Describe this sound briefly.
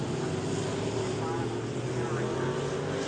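Several dirt-track limited modified race cars running laps, their engines revving up and easing off as they pass, with several engines heard at once and the pitch rising and falling again and again.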